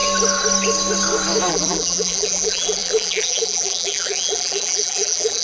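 Tropical nature ambience: a steady chorus of insects, a lower call pulsing about four times a second, and bird calls that sweep down in pitch. A held tone stops about one and a half seconds in.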